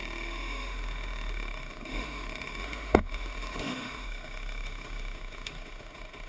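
Dirt bike engine running at low trail speed, with short revs. A single sharp knock about three seconds in.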